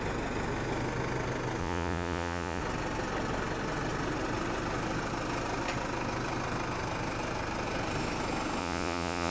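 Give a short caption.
Case IH JXU 105 tractor's diesel engine running steadily as the tractor works a homemade crane carrying a jumbo bag.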